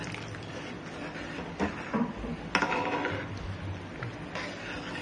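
A spatula stirring a thickening gravy in a metal kadhai, with a few knocks and scrapes against the pan between about two and three seconds in, over a steady low hum.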